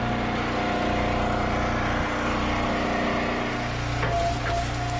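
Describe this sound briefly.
Wood splitter's small gasoline engine running steadily.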